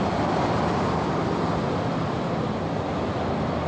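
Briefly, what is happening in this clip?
Wind buffeting the microphone over the rushing wash of sea water as a small coastal cargo ship passes, with a low steady drone underneath.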